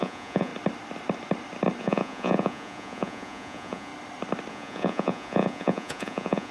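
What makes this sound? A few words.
radio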